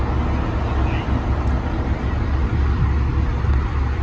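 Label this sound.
machinery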